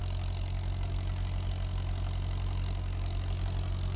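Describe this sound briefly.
Engine running steadily at a constant speed on 100% producer gas from a biomass gasifier, a low drone with a broad hiss over it.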